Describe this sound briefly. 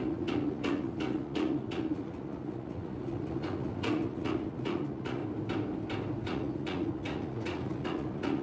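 Cow being milked by hand.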